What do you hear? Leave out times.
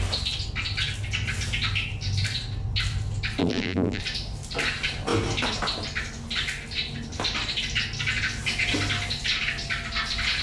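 Cooking oil sizzling in a frying pan, a steady crackling hiss.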